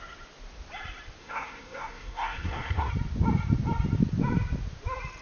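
A dog barking repeatedly in short, high yaps, two or three a second, with wind rumbling on the microphone around the middle.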